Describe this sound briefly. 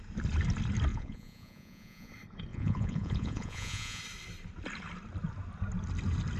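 Open-circuit scuba regulator breathing underwater.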